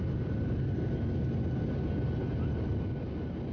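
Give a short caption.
Airbus A321 jet engine and airflow noise heard inside the cabin over the wing during the climb after takeoff: a steady roar with faint high whining tones.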